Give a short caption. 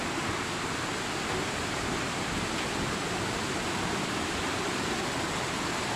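Steady rush of a mountain stream running through a gorge, with a few faint knocks now and then.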